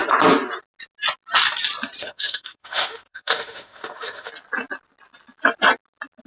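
Clear zip-lock plastic bag crinkling and rustling in irregular bursts as gloved hands open it and take out a small lens.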